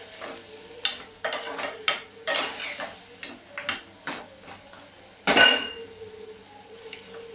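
Metal spoon stirring mutton pieces in masala in a pressure cooker pot, with repeated clinks and scrapes against the pot's sides. About five seconds in comes one loud metallic clang that rings briefly.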